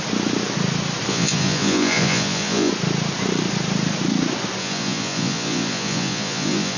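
Domestic cat purring, a low rumble that pulses about every three-quarters of a second. A sharp click about one and a half seconds in and a smaller one near the end.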